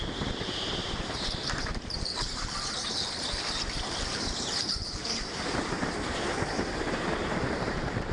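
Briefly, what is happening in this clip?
Go-karts running on an indoor track: a loud, continuous motor noise with high tyre squeals that come and go as the karts corner.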